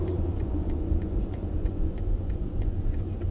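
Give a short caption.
Steady low rumble of a car's tyres and engine heard from inside the cabin at highway speed.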